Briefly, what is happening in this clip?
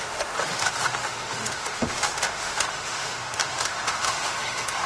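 Three-rail O-gauge model freight train running past on tubular track.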